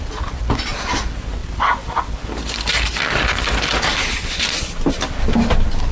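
Paper rustling as a page of a spiral-bound graph-paper notebook is lifted and turned over, after a few small clicks. The rustling is the loudest part, from about halfway through.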